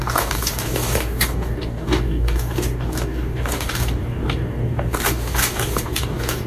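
A crinkly snack bag rustles as it is handled, mixed with crunching as a pretzel is chewed. The sound is a run of irregular short crackles.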